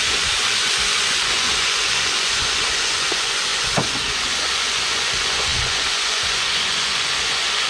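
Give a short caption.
Crab pieces frying in hot oil with ginger and garlic: a loud, steady sizzle.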